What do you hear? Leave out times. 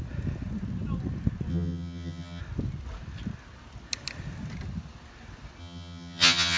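Wind buffeting the microphone of a handheld camera on a moving bicycle.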